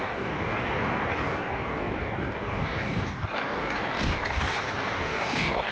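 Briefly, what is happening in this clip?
Sea surf washing up a sandy beach, a steady rush of breaking waves and water.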